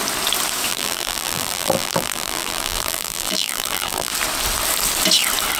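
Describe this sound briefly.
Diced vegetables sizzling and crackling in hot oil in a cast-iron cauldron, a steady frying hiss.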